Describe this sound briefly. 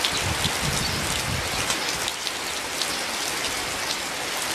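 Rain falling steadily: a constant dense hiss with many individual close drops ticking through it.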